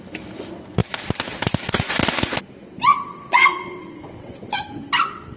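A burst of Diwali firecrackers popping and crackling rapidly for about a second and a half. After it come four short, high-pitched cries, each falling slightly in pitch; the first two are the loudest sounds.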